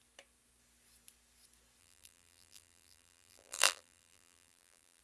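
Scissors cutting through a foam makeup sponge: a few faint snips and clicks of the blades, then one much louder brief noise a little before four seconds in.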